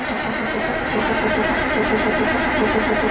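Starter cranking the 1983 Peterbilt 362's Caterpillar diesel in a steady, even churn without the engine catching: a first start attempt after about 14 years parked.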